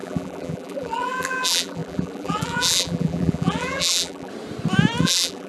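A black-and-white domestic cat meowing four times in short calls, each rising in pitch.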